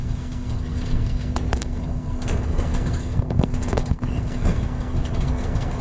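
MAZ-105 city bus heard from inside while driving: a steady low engine and road rumble with a constant hum, and a few sharp clicks and rattles near the middle.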